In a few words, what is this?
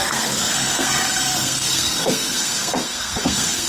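knocks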